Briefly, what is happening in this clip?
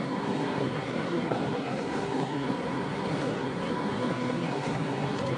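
Wood shredder running steadily under load, its motor droning as the cutters crush and splinter logs and stumps, with scattered sharp cracks of breaking wood.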